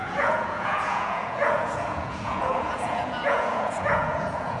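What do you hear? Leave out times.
A dog yipping and barking in quick, short calls that go on almost without a break.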